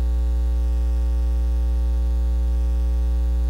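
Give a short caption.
Steady low electrical hum with a ladder of higher overtones and faint hiss, unchanging throughout: mains hum on the soundtrack of a silent film transfer.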